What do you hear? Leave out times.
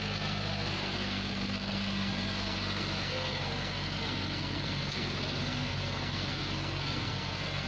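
Compact John Deere tractor engine running steadily at low speed while the tractor drives slowly.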